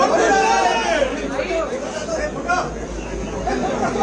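Indistinct chatter of several voices talking over one another, with no single clear speaker.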